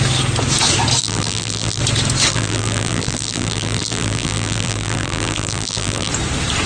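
A hand mixing spice-coated raw quail in an iron wok: quick irregular wet clicks and the crumbly rustle of the spice mixture against the meat and metal, over a low steady hum.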